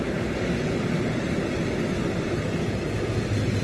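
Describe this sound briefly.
Freight train of covered bogie vans rolling past close by at speed.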